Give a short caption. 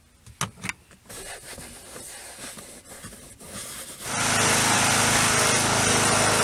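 A towel wiping over leather car seats in quick back-and-forth rubbing strokes.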